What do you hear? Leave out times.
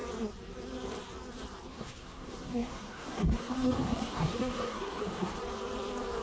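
Honey bees buzzing at a wooden hive's entrance.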